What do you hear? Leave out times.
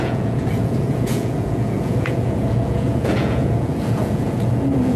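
Steady low rumble and hum of a supermarket freezer aisle, with a few faint clicks and knocks scattered through it.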